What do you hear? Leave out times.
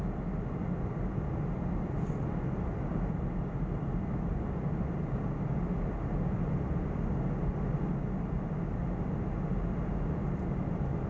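Steady cabin drone of a jet airliner in flight, heard inside the cabin at a window seat beside the wing engine: an even, low rumble of turbofan engines and airflow.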